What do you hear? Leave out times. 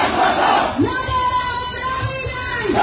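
Large crowd of marchers shouting slogans together in rhythmic bursts.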